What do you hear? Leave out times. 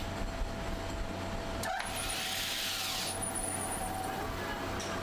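Steady low hum and rumble of factory machinery.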